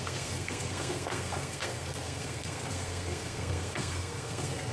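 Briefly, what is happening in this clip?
Chopped onions, garlic and ginger sautéing in a nonstick frying pan: soft sizzling, with scattered clicks and scrapes as two wooden spatulas stir and tap the pan, over a steady low hum.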